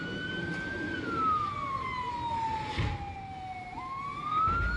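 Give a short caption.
A siren wailing in slow, even cycles.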